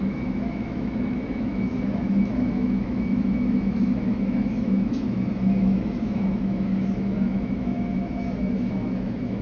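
Jet airliner engines running steadily on the ground: a continuous low rumble with a steady high whine above it.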